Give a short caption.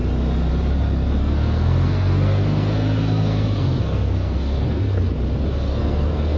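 Polaris ATV engine running while riding off-road, its pitch rising and falling repeatedly as the throttle opens and closes.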